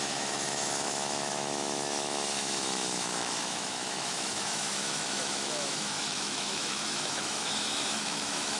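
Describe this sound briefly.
Air Tractor crop-spraying plane's engine and propeller running steadily on the ground.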